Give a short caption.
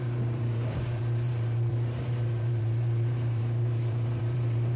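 Yamaha 115 outboard motor running at a steady speed with the boat underway: a loud, even low drone over the rush of wind and water.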